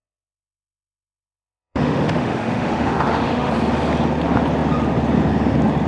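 About two seconds of dead silence, then steady wind noise buffeting the microphone, a dense low rumble with hiss, running until it cuts off just before the end.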